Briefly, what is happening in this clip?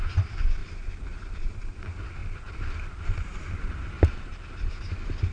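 Wind buffeting a body-mounted action camera's microphone during a fast descent on snow, over the steady hiss and scrape of the run across packed, tracked snow.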